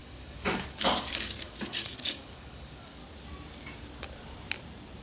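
Small plastic Lego pieces clicking and clattering: a cluster of sharp little knocks about a second in, then two faint clicks near the end.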